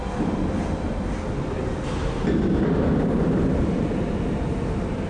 Lithuania, Vilnius, workers in cathedral
cathedral ambience and workers noises
Vilnius district municipality, Lithuania